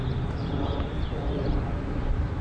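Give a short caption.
A few sharp knocks of tennis balls struck by rackets.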